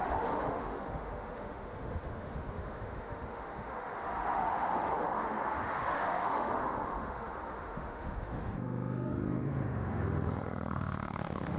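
Road traffic passing: the tyre and engine noise of passing cars swells by twice. About nine seconds in, a motor vehicle's engine drone with a steady pitch takes over.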